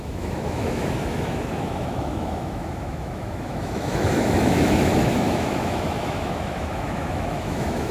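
Sea waves breaking and washing up a sandy beach, with wind on the microphone; the surf swells louder about halfway through as a bigger wave comes in, and again briefly near the end.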